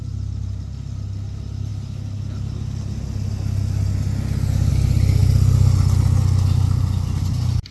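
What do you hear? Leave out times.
A motor vehicle engine running at a steady pitch, growing louder as it nears.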